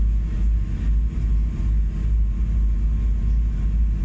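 Passenger ferry's engine running with a steady, loud low rumble.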